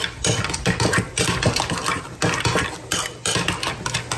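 Metal spoon stirring thick tartar sauce in a ceramic bowl, with quick, irregular clicks and scrapes as it strikes the sides and bottom of the bowl.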